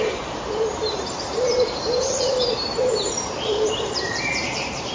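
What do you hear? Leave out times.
Birds calling.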